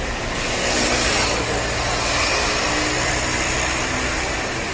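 A motor vehicle passing on a city street: a steady engine hum with a hiss of tyres on the wet road that swells about a second in and then eases.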